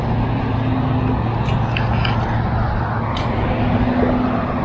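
Steady low outdoor rumble with a constant low hum under it, and a few faint high ticks about two to three and a half seconds in.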